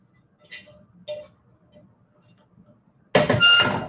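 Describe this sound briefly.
Kitchen cookware and utensils clattering: a few light clinks.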